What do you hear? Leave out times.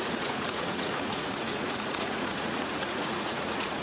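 Racing pigeons released all at once from a transport truck's crates: the wingbeats of a large flock make a loud, dense, even rush.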